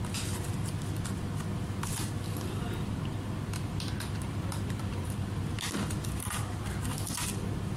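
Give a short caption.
Scattered sharp clicks and taps as screws are backed out of a Dell Inspiron 5301's aluminium bottom cover with a screwdriver and the cover is taken off. The clicks come singly and in small clusters.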